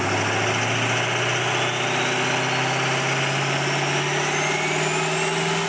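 A vehicle engine runs steadily and slowly climbs in pitch, with a high whine rising alongside it.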